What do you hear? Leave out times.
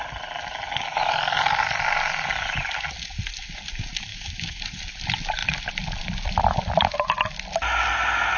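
Underwater sound: bubbling and gurgling water with many sharp clicks and knocks.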